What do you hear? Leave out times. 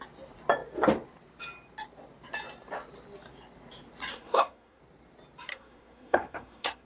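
Metal chopsticks and spoons clinking and scraping against brass rice and side-dish bowls during a meal, in scattered irregular knocks, a few of them louder.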